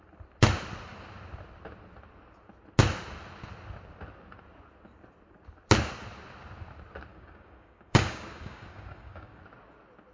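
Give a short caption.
Daytime aerial firework shells bursting overhead.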